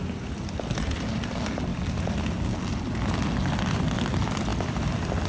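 Street ambience recorded on a phone while walking: a steady low rumble of wind and handling on the microphone, with a few faint scattered clicks.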